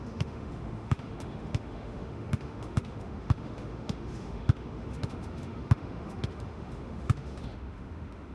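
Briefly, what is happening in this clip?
Soccer ball being kicked against a high wall again and again, each pass and rebound a sharp smack.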